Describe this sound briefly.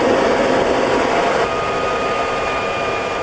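Short Tucano's Garrett TPE331 turboprop and airflow in flight, a loud, steady drone.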